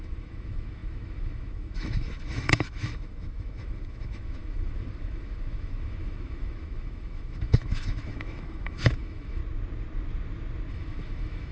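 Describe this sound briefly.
Wind rushing over an action camera's microphone on a bicycle coasting fast downhill, with a low rumble of tyres on asphalt, growing steadily louder as speed builds.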